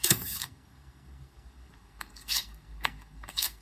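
Small plastic parts of an electric shower's valve housing being handled and pressed by hand: a short scraping rasp about a quarter second in, then a few light plastic clicks.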